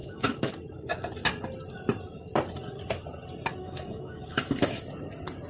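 Metal ladle clinking and scraping against the sides of an aluminium pot and an enamel pot while stirring thick soup: irregular sharp clinks, a couple of them a second, the loudest about two and a half seconds in.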